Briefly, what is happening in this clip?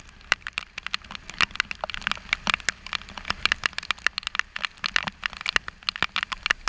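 Rain striking an action camera's housing on a moving motorcycle: a dense, irregular crackle of sharp drop hits, with a low steady rumble underneath.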